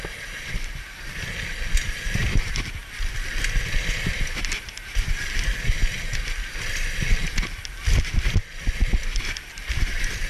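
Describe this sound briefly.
BMX bike ridden over dirt jumps, heard from a handlebar-mounted camera: tyres rumbling on dirt, wind buffeting the microphone in uneven surges, and several sharp knocks and rattles as the bike lands and jolts.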